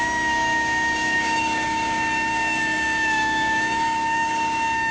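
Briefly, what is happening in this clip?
Power drill fitted with a Rescue Bit, drilling out a broken cobalt drill bit lodged in a snapped grade 8 bolt.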